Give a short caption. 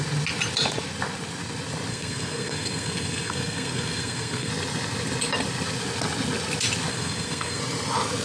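Seafood sizzling in a hot pan while a utensil stirs it.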